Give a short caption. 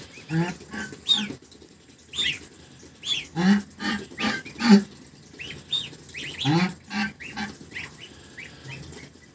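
Domestic goose honking in runs of short calls.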